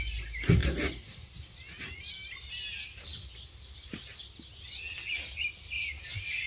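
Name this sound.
bird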